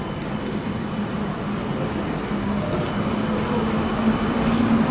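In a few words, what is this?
trolleybus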